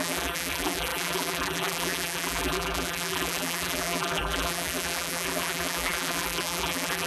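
Thick spice paste bubbling and sizzling in a frying pan as it is fried down (bhuna) and stirred with a wooden spatula: a steady hiss, with a faint knock about a second in.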